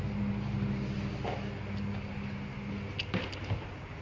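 Steady low electrical hum from a Samsung QN65Q60R TV under repair. The hum drops away a little after three seconds, followed by a sharp click and a fainter second click as the set cycles and comes back on, part of its fault of repeatedly turning on and off.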